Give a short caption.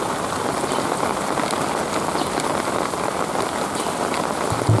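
Steady rain falling.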